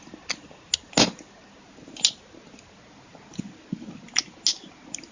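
Small scattered clicks and ticks of hands twisting bare stranded copper wire around the metal terminals of taped-together electrolytic capacitors, with one sharper click about a second in.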